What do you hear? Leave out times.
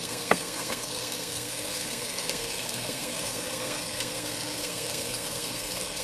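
Steady sizzling hiss of vegetables frying in a hot, oiled wok over high heat.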